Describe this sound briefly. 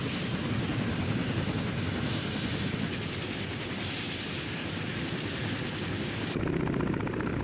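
Ka-52 attack helicopters' coaxial rotors and turbine engines running.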